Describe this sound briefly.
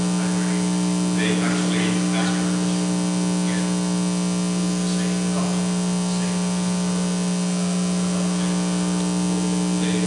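Steady electrical mains hum in the recording chain: a strong low drone with many fainter higher steady tones above it. Faint, distant speech comes and goes underneath.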